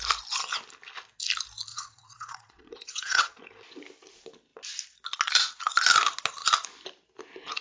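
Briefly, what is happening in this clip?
A person biting and chewing a candy, crunching in irregular bursts of crisp crackles with short pauses between chews.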